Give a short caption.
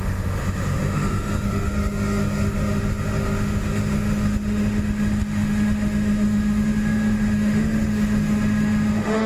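Twin 627 hp supercharged V8 outboard engines starting up and running.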